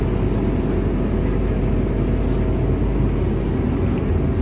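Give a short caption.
A Transjakarta city bus running, heard from inside the cabin as a steady low drone with faint constant hums.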